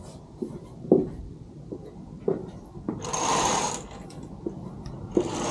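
A curtain pulled along its rail twice, two sliding sweeps of about a second each, one around the middle and one near the end, among a sharp knock at the start and a few lighter clicks of handling.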